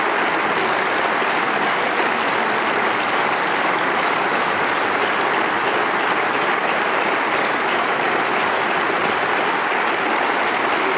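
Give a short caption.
Long, steady applause from many members of parliament clapping in a large chamber, greeting a vote result.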